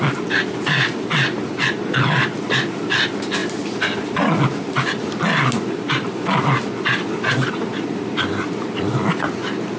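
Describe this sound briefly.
Pembroke Welsh Corgi play-growling in short repeated bursts while tugging on a rope bone.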